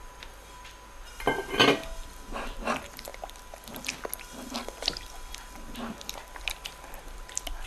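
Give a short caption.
Wire whisk beating a thick, wet mixture in a glass bowl: irregular squelching clicks and light taps of the wires against the glass.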